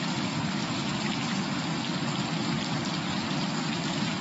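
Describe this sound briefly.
Steady rush of water from an outdoor fountain pool, with a few faint ticks above it.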